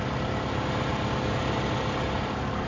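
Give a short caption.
An engine idling steadily.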